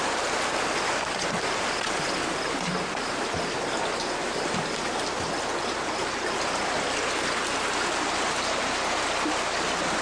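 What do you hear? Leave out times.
Stream water running steadily over rocks, a constant rushing hiss.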